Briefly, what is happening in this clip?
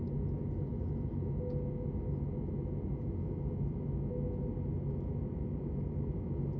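Cabin noise of an Airbus A321neo in flight, heard beside the wing engine: a steady, even rumble of engines and airflow with a faint steady whine above it.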